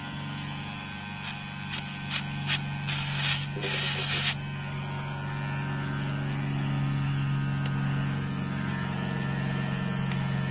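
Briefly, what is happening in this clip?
Cordless Dremel pet nail grinder with a sanding drum running steadily, its small motor humming, while it sands a dog's nails.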